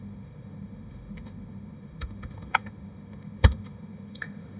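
Computer keyboard keys clicking, a dozen or so sparse, irregular presses, with one sharper click a little past the middle. A faint steady hum runs underneath.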